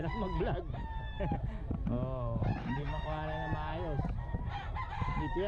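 Several roosters (gamecocks) crowing, their calls overlapping one another.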